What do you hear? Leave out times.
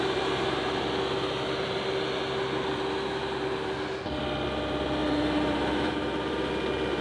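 Road roller's engine running steadily under way, with a steady whine over the engine hum.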